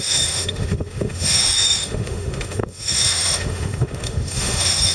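A sail being hoisted on a yacht in repeated pulls: the halyard and sail run up with a short high-pitched rasp four times, about every second and a half, over wind buffeting the microphone.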